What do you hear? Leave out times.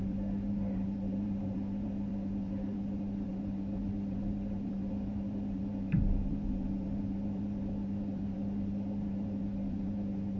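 Steady machine hum with a strong low tone, unchanging throughout.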